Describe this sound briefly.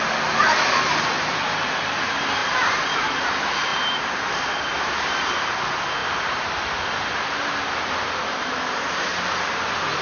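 Steady city street traffic: cars and scooters passing on the road beside the sidewalk, as a continuous wash of noise.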